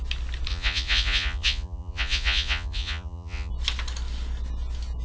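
Computer keyboard keys pressed in a faint, irregular run of clicks, arrow keys nudging an on-screen object into place, over a steady low hum.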